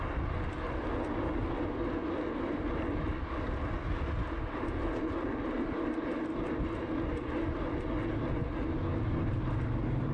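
Steady rushing noise of a bicycle being ridden along a city street: wind on the microphone and tyres on the road surface.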